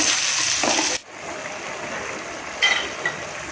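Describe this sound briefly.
Oil sizzling in a steel kadai as garlic cloves, a curry leaf and a dried red chilli fry for the tempering, with several sharp pops and clicks.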